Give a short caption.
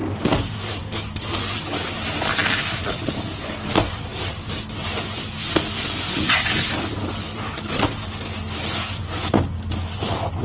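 Soapy car sponges being squeezed by hand: repeated wet, foamy squishing swells, with four sharp clicks along the way.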